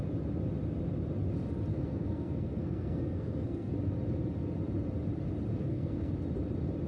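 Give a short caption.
Steady low rumble of jet engines and rushing air inside an airliner's cabin in flight.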